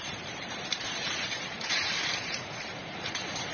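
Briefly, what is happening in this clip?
Dry peony stems and fallen leaves rustling and crackling as gloved hands gather them up from around the base of a bush cut to ground level, louder in places.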